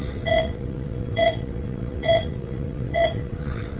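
Bedside patient monitor beeping once with each pulse, a short tone about once a second, over a faint steady hum.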